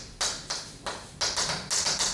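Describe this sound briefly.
Chalk writing on a chalkboard: a rapid, uneven run of sharp taps and short scratches as words are written.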